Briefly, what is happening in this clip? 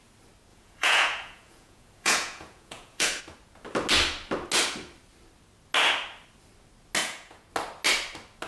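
Hand claps and slaps on the knees in the rhythm of a clapping game, played without singing: a string of sharp claps, some in quick pairs, with a duller knee slap ending each phrase, four phrases in all.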